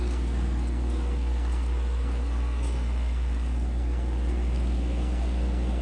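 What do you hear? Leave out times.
A diesel Lincoln 305D engine-driven welder idles steadily.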